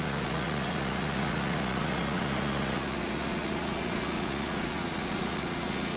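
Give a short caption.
Wood-Mizer LT15 portable bandsaw mill running steadily as its band blade cuts through fresh loblolly pine, sawing it into 2x4 lumber.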